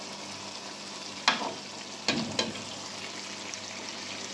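Chicken pieces sizzling in oil and masala in a metal pot, a steady hiss at the bhuna stage once the chicken has been browned. A metal ladle clinks against the pot three times around the middle.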